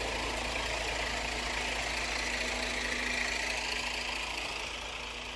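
Heavy truck's diesel engine idling steadily while the rig stands parked.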